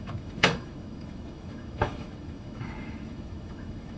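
Hard plastic model parts clicking and knocking as a plastic superstructure section is lifted off a model battleship's hull: a sharp click about half a second in, a smaller one about two seconds in, and a few faint ticks.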